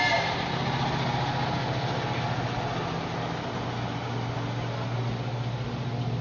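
Steam locomotive whistle sounding a chord of several tones, cutting off about half a second in. It is followed by a steady low hum over faint background noise.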